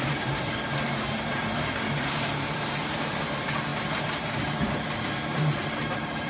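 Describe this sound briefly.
Coal-dust pellet press running with a steady machine hum. A few brief louder sounds break in near the two-thirds mark, among them a short low thump.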